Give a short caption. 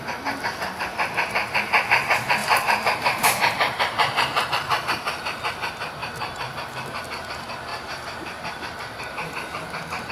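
HO scale model of the Union Pacific FEF-3 4-8-4 steam locomotive 8444 running past with an even, rapid steam chuff and hiss.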